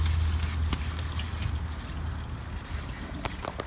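Gray water draining from an RV holding tank through a sewer hose into a ground drain, a low rushing flow that gets gradually quieter.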